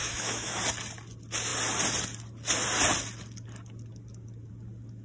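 A broom with a plastic bag tied over its bristles sweeping across a hard floor into a plastic dustpan: a few crinkly brushing strokes over the first three seconds or so, then it stops.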